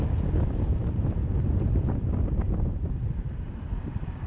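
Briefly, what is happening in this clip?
Wind rushing over a chest-mounted action camera's microphone while cycling along a busy road, with car traffic passing.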